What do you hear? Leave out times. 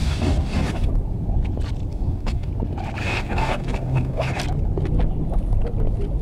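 Kayak paddle dipping and splashing in pond water, with wind rumbling on the microphone.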